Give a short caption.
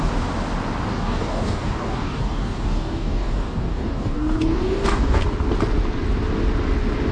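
Electric scooter motor whining from the handlebars.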